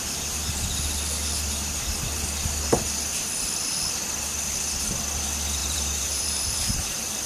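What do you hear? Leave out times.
Insects chirring steadily in high thin tones.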